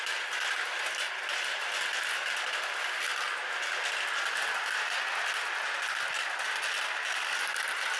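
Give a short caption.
Dozens of marbles rolling and spinning around plastic funnel bowls of a toy marble run. They make a steady, dense rattle of clicks as they roll against the plastic, knock into each other and drop through the centre holes to the funnels below.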